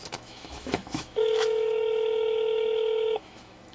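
Telephone ringback tone: one steady ring about two seconds long, starting a little over a second in, on a call that is going unanswered. A couple of faint clicks come before it.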